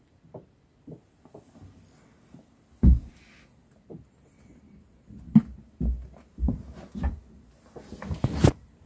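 Irregular knocks, bumps and rustling from a person moving about inside a small boat cabin, with camera handling noise; the loudest thumps fall about three, five and a half and eight and a half seconds in, with a burst of rustling near the end.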